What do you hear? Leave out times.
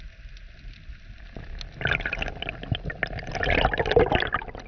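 Muffled underwater water noise picked up by a submerged camera.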